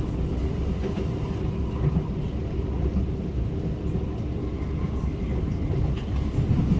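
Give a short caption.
Inside an R151 metro train pulling away and accelerating: a steady rumble of wheels on rail.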